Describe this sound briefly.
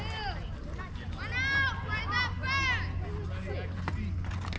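Young children's voices shouting and calling out in several bursts, over a steady low hum.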